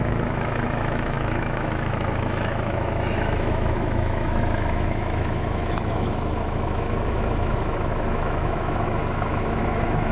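A steady engine drone, even and unchanging, with a low hum.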